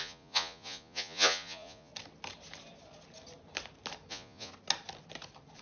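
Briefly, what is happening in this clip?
A deck of tarot cards being shuffled by hand: a run of light, irregular card slaps and riffles.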